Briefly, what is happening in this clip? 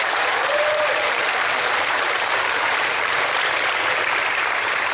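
Audience applauding.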